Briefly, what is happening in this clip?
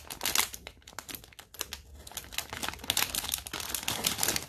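A clear plastic sheet crinkling as hands handle it and a hobby knife cuts along lines on it, in irregular scratchy bursts.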